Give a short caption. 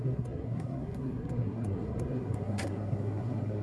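Steady low rumble of a car being driven, heard from inside the cabin.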